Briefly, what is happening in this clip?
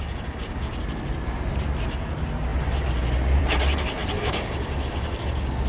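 Marker pen drawing on paper: a continuous dense scratching and rubbing.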